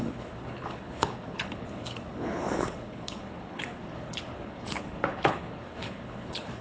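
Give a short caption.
Close-miked mouth sounds of a man eating a soft, syrupy rasgulla: wet chewing and many sharp, irregular lip smacks.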